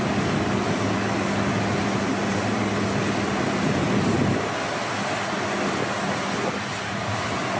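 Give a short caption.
Steady jet aircraft noise on an airport apron.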